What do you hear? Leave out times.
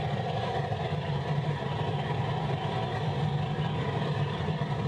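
Waste-oil burner running flat out into a drum furnace: a steady rushing noise of flame and air over a low hum, unchanging throughout.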